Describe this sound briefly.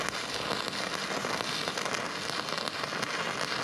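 Stick-welding arc from a Technolith electrode crackling steadily as a bead is laid.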